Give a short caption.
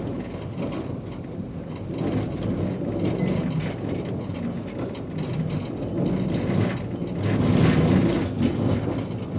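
Prussian steam locomotive rolling slowly along the track.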